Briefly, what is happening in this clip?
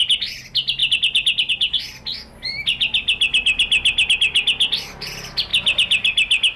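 White-rumped shama (murai batu) singing loudly: long runs of very fast, rattling repeated notes, broken by short gaps and by brief phrases of quick, varied whistled notes.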